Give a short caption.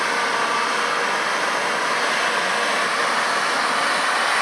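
John Deere 7760 cotton picker running as it harvests, a steady machine noise.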